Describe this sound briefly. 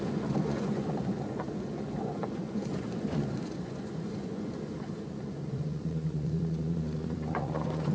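Off-road vehicle engine running steadily while driving over rough ground.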